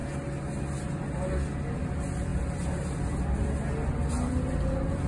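Running noise inside a Yutong ZK6128BEVG battery-electric bus: steady road and tyre rumble with a low hum, growing slightly louder about one and a half seconds in.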